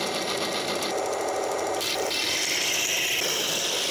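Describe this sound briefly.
Taigen Panther PRO 1/16 radio-controlled tank driving: a steady mechanical whine from its electric drive motors and metal gearboxes and tracks. The sound changes abruptly several times.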